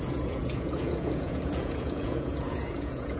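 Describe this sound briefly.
Steady trickle and lapping of pond water, with light splashing as a hand dips into the water to release small fish.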